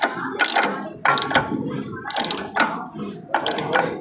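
Socket ratchet wrench clicking as it turns a nut on a motorcycle's rear wheel assembly, in a series of short bursts, one for each back-stroke of the handle.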